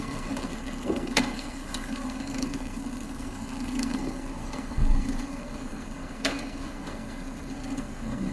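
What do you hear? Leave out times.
Clock ticking with a couple of soft knocks.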